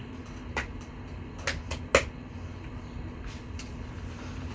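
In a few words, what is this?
room tone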